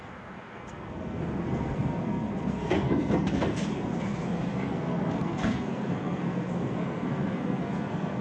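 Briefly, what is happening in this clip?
Electric trams and street traffic.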